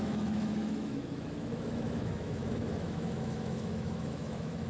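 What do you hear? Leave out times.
MAN diesel railcar pulling away down the line.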